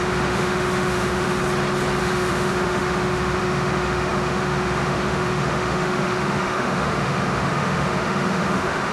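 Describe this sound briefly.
FMC LMD2000 aircraft deicer truck running steadily.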